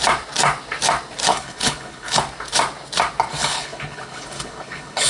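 Chef's knife slicing green onion thinly on an end-grain wooden cutting board: about ten even chops, two or three a second, that stop about three and a half seconds in. A short scraping noise follows near the end.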